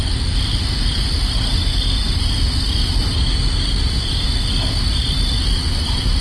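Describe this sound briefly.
Crickets chirping steadily at night: a high chorus with regular, evenly repeating pulses over a constant trill, above a low background rumble.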